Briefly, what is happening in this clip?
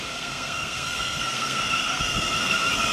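Class 707 electric multiple unit drawing in to a station platform: its motor whine and the rumble of wheels on rail grow steadily louder as it comes alongside.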